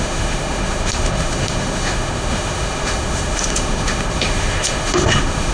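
Scissors snipping through a worsted weight yarn tail: a few light blade clicks, then a louder double snip about four and a half seconds in.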